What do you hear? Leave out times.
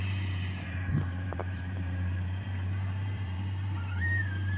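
Wheel loader's diesel engine running steadily at a distance as the machine levels sand, a constant low hum.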